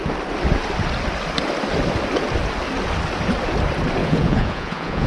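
Steady rush of a small rocky mountain stream running high with rainwater, with irregular low gusts of wind buffeting the microphone.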